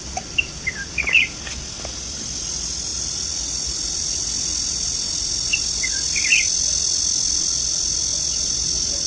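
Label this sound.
insects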